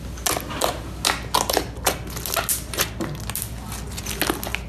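Homemade mixed slime, a little stiff, being kneaded and pressed with the fingers to soften it, giving an irregular run of sharp clicks.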